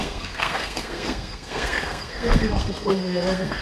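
Footsteps of people walking on a dirt trail through undergrowth, with a short, faint voice about two and a half seconds in.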